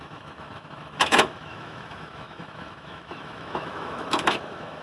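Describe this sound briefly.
A police sniffer dog scrambling at and into the open cab of a pickup, with a few sharp knocks and clatters as its claws and chain collar hit the door sill and cab.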